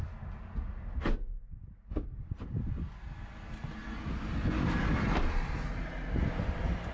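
Mercedes-AMG A35 saloon's driver's door unlatching and opening with two sharp clicks, then the driver climbing into the seat with rustling and a knock.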